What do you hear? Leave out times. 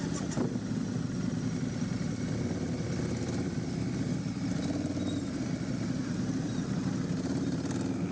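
Motorcycle engine idling with a steady low rumble.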